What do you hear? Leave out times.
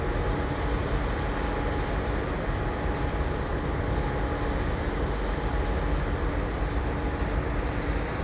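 Steady industrial machinery noise in a cement grinding plant: a continuous low rumble with two steady hum tones.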